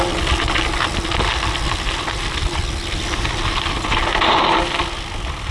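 Dirt jump bike on hard-pumped slick tyres rolling fast down a dirt trail: steady tyre and wind rush with fine gravel crackle and frame rattle, and a faint steady hum underneath. A louder burst of rushing noise comes about four seconds in.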